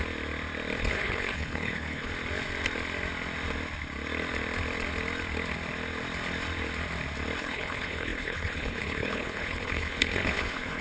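Single-cylinder dual-sport motorcycle engine running steadily under load as the bike climbs a rocky trail, heard from a helmet-mounted camera. There is some clatter over the rocks and a sharp knock near the end.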